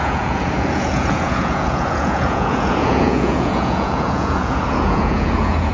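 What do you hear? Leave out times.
Road traffic, with cars passing now and then, each swelling and fading over a steady low rumble.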